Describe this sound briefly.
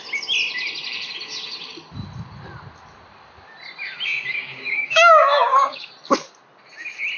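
Songbirds chirping and singing.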